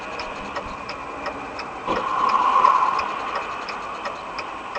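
A car's indicator relay ticking evenly, about three ticks a second, over steady road and engine noise inside the cabin. The noise swells louder for about a second, roughly two seconds in.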